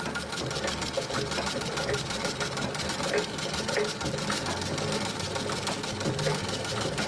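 1939 Singer 201K treadle sewing machine stitching steadily through fabric, the needle running at a fast, even rhythm.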